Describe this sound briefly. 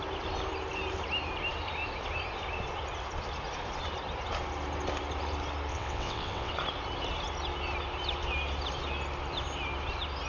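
Birds chirping and twittering in many short, busy calls over a steady low rumble, with a couple of sharp clicks.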